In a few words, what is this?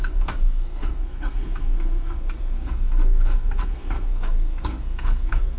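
hand tool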